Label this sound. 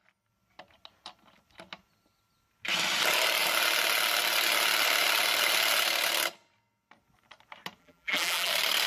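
impact wrench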